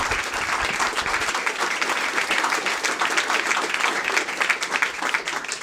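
Audience applauding: dense, steady clapping from a seated crowd that dies away near the end.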